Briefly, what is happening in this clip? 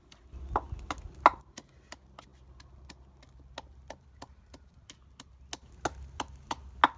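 Wooden pestle pounding red chilies in a clay mortar.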